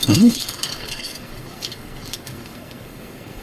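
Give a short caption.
Plastic building bricks spilled onto a felt table mat and rattling together.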